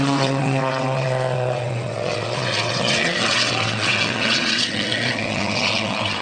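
Super Chipmunk aerobatic plane's piston engine and propeller on a low pass: the engine note drops in pitch as it goes by, then settles into a steadier drone as the plane climbs away.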